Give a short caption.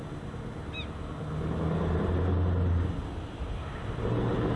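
Scania R580's 16.4-litre V8 diesel with open exhaust pipes running under power as the truck drives past, a deep pulsing exhaust note that grows louder as it comes closer.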